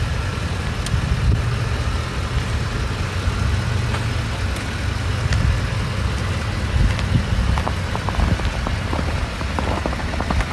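2010 Ford F-150's V8 engine idling steadily with a low rumble, with a scatter of small ticks toward the end.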